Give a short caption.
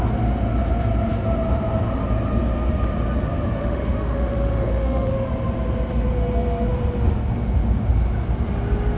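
Interior running noise of a JR E531-series electric train braking to a stop. The traction motors whine in several tones that fall steadily in pitch as the train slows from about 60 km/h to a standstill, over a steady rumble of wheels on rail.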